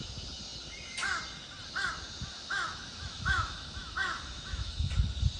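A crow cawing five times in an even series, about one caw every three-quarters of a second, over low rumbling on the microphone.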